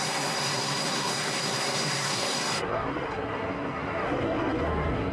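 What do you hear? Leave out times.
A low hum with a few scattered clicks.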